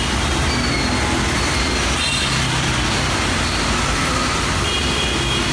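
Steady low rumble and hiss of background noise, with a few faint, short high tones.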